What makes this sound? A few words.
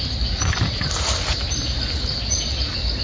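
insects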